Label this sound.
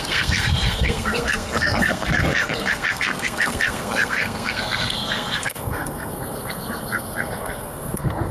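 duck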